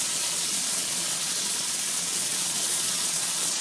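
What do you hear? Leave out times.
Pressure washer running steadily while a 14-inch B.E. Whirlaway surface cleaner is worked over concrete: a constant loud hiss of spinning water jets hitting the driveway over a steady motor hum.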